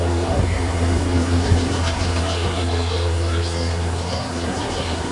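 Small songbirds singing in the background, with thin high-pitched notes and short rapid trills, over a steady low hum.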